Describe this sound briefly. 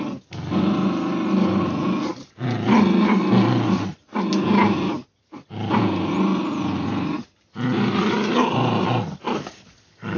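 Toy and miniature poodles play-growling through a tug-of-war over a rope toy.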